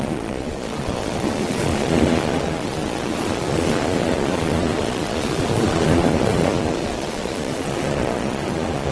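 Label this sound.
wind and surf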